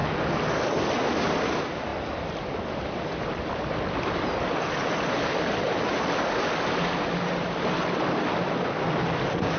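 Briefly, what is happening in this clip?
Motorboat engines running on the water over the wash of waves, with wind on the microphone.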